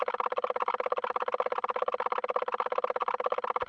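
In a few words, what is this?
drone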